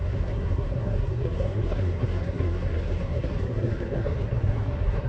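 Boat engine running steadily with a low rumble.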